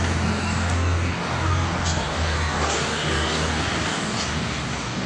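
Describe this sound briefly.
Outdoor traffic noise.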